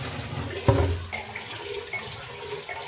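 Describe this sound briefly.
Fish curry boiling in a pot.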